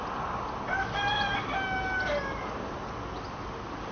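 Whistle of the steam locomotive No. 6 Renshaw sounding about a second in: one short blast in two joined parts, the second a little lower and falling in pitch as it dies away, over a steady background rush.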